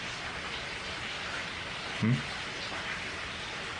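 A steady, even background hiss, with a short questioning 'hmm?' from a voice a little over two seconds in.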